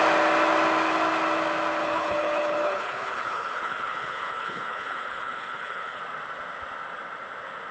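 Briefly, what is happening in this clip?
Electric-hauled passenger train running away down the line: the rumble of its coach wheels on the rails fades steadily into the distance.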